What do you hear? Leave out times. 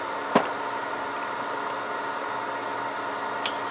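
A few sharp clicks and taps from handling a small plastic tube of face primer.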